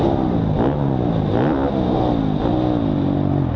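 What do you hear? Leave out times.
Motocross dirt bike engine heard from on board, revving hard, its pitch repeatedly climbing under throttle and dropping back as the rider shifts and backs off through the turns.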